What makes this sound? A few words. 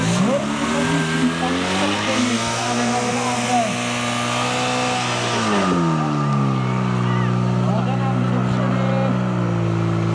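fire pump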